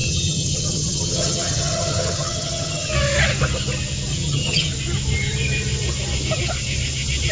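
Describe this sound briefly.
Flock of chickens foraging, with scattered clucks and short calls.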